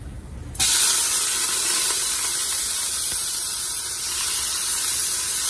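Chopped onion dropped into hot oil and butter in a stainless-steel pot: a sudden loud sizzle bursts in just under a second in and carries on steadily as the onion fries and is stirred.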